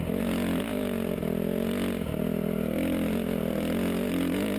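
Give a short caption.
Dirt bike engine revving up and down as it is ridden over a rough trail, with rattling and scraping from the bike and ground.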